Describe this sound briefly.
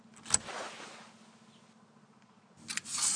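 A few separate sharp clicks and knocks from an RGK Tiga FX folding wheelchair being taken apart and folded: the backrest folding down onto the seat and a quick-release wheel being handled.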